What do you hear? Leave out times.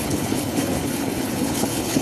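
Steady low rumble of a commercial kitchen around vertical shawarma broilers.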